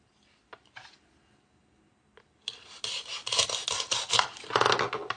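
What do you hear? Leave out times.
Velcro hook-and-loop fastening tearing apart as a plastic toy knife cuts a toy onion in two.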